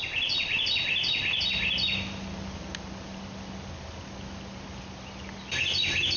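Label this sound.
bird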